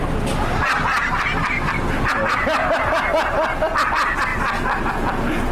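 A man laughing loudly in a long run of short bursts for several seconds, over a steady low background rumble.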